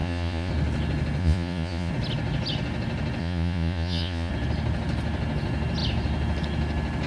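Garbage truck engine running steadily as a low, faint drone, with a few short bird chirps over it and a single sharp click about a second in.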